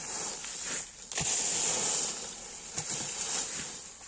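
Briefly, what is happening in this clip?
Metal-tined rakes scraping and rustling through dry fallen leaves on the ground, with a few sharp clicks of the tines scattered through.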